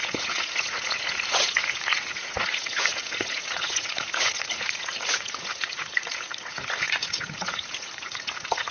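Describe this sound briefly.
Breaded pieces frying in shallow hot oil in a frying pan: a steady crackling sizzle.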